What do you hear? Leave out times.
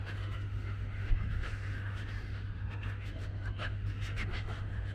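A large flock of gulls calling, with many short cries and squawks overlapping throughout, over a steady low rumble.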